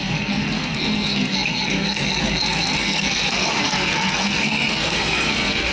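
Toy train's small electric motor whirring and its plastic wheels clicking and rattling over the plastic track joints as it approaches and passes, loudest about three seconds in, then easing.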